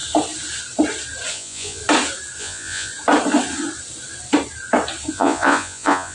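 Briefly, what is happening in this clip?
Crumbled paneer sizzling in oil in a nonstick kadai while a wooden spatula stirs it, knocking and scraping against the pan.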